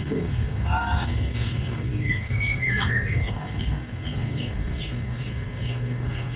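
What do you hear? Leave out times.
Short bird chirps and calls scattered over a steady, high-pitched insect drone.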